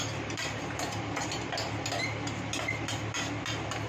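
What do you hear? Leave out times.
Steel spoon scraping and tapping masala paste out of a steel container into a steel handi, with many quick metal-on-metal clinks and knocks.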